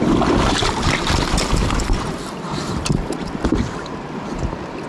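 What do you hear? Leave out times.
Creek water splashing and dripping as a mesh crawfish net is handled and lifted out of the shallows.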